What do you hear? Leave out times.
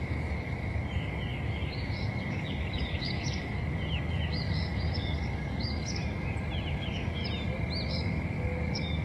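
Outdoor nature ambience: birds singing in repeated runs of quick, falling chirps, over a steady high-pitched hum and a low background rumble.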